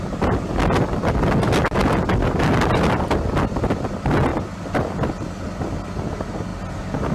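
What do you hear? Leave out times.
Wind buffeting the microphone in uneven gusts, over a steady low machine hum.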